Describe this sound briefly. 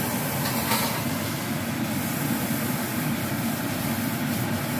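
Steady low kitchen rumble with no pauses, broken by a few faint clicks of plastic-tipped cooking tongs against the pan and clay pot.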